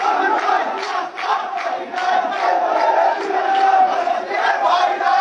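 A large crowd of marching men chanting and shouting slogans together, loud and continuous, with hand-clapping.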